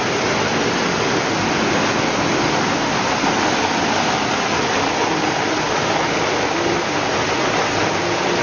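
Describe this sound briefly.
Steady rushing noise of a running belt-type watermelon-seed color sorting line, its conveyor and sorter machinery going without letup.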